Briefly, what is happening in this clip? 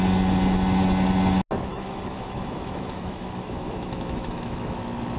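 Vespa scooter engine running under way, its pitch climbing slowly and steadily as the scooter gathers speed, with wind rushing over the microphone.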